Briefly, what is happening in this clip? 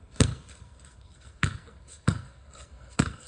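Basketball bouncing on a wet concrete driveway: single bounces and short runs of dribbles, irregularly spaced.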